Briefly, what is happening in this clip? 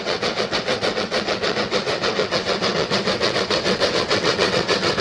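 Midland 4F 0-6-0 steam locomotive No 43924 working hard on its approach: its chimney exhaust beats in a rapid, even rhythm that grows steadily louder.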